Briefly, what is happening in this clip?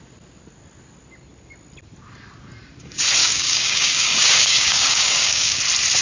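Sausages dropped into hot oil in a steel wok over a wood fire.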